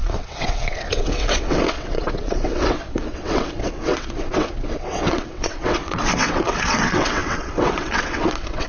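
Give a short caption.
Passion-fruit shaved ice being crunched and chewed in the mouth: a dense, continuous run of crisp crunches.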